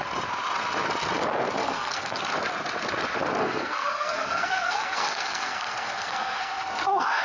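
Sur-Ron Light Bee electric dirt bike riding on a gravel road: a thin motor whine over tyre and wind noise, rising in pitch about three and a half seconds in as it speeds up, then holding steady.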